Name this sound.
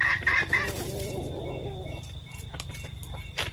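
chicken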